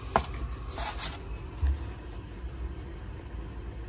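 Light handling sounds as a paper-wrapped roll of quarters is lifted out of a cardboard box: a sharp click, a light rustle and a soft thump, over a low steady background hum.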